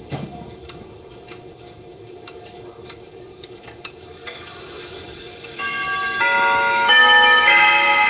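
Wuba triple-weight wall clock ticking steadily, with a sharp click about four seconds in as its minute hand is moved by hand. About a second later the chime rods start striking a sequence of ringing notes that sustain and overlap, louder than the ticking.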